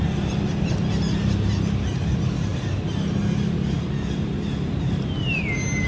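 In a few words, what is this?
animal call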